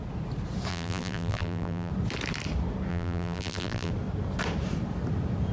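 Thin plastic crinkling in about four short bursts as a card in a clear plastic sleeve is handled.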